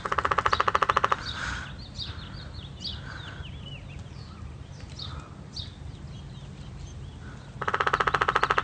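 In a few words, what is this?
woodpecker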